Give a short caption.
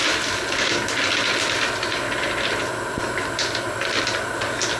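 Kitchen handling sounds: crinkling of a food package and irregular small clicks and taps while food is tipped into a pan on the hob.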